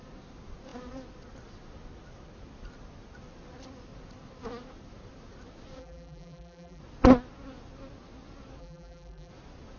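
Honeybees buzzing around an open hive, a steady hum with single bees buzzing close past now and then. A single sharp knock about six and a half seconds in is the loudest sound.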